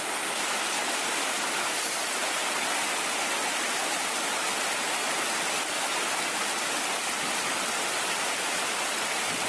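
Shallow mountain brook rushing over rocks and boulders: a steady, unbroken rush of water.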